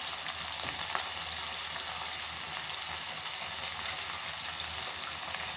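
Marinated boneless chicken pieces deep-frying in hot oil in a pan: a steady sizzle as pieces are dropped in one at a time.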